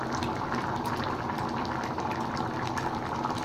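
Thick dal curry simmering at a boil in a steel pan, with a steady bubbling and small pops as bubbles burst; the dal is nearly done. Near the end a ladle goes into the pan.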